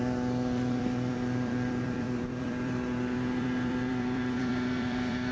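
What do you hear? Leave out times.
A machine running steadily nearby, a constant low hum at one unchanging pitch.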